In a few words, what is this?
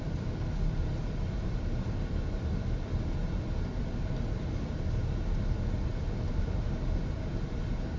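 car interior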